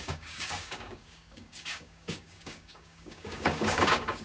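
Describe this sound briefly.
Wooden boards being handled on a jobsite table saw: irregular knocks, thuds and scrapes of wood on wood and on the saw's table, with a few sharp clicks. A low, steady hum runs underneath.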